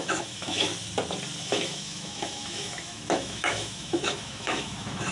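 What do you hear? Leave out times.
Metal spatula scraping and clicking against a metal kadhai as green lima beans are stirred into frying onion-tomato masala, over a steady sizzle.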